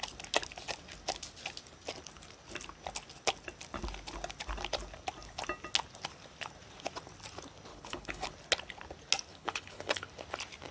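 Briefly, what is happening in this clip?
A dog eating from a plate, close-miked: irregular crunching and clicking as it chews beef kibble mixed with pieces of sweet potato and bell pepper.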